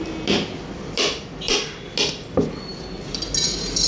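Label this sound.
knocking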